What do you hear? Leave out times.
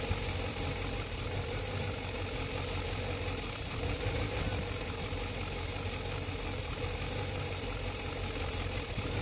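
2003 Chevrolet Suburban's Vortec V8 idling steadily.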